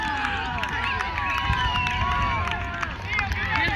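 Voices of players and onlookers calling and shouting across an open soccer field, overlapping and without clear words.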